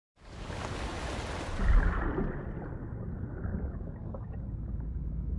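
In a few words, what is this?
underwater ambience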